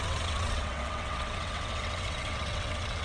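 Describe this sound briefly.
Belarus 800 tractor's diesel engine running steadily under load while pushing soil with a front blade.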